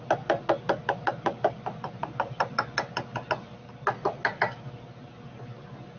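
Light, even knocking, about five knocks a second, of a wooden-handled trimming tool against a leather-hard clay urn turning on a potter's wheel. It stops about three seconds in, and three more knocks follow near the middle.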